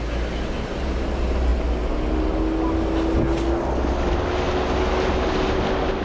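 Off-road vehicle driving on a trail: a steady low engine and drivetrain rumble under wind and road noise, with a thin whine that comes in about one and a half seconds in and rises slightly in pitch.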